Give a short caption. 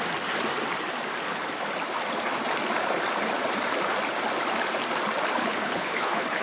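Shallow rocky creek flowing over and between rocks.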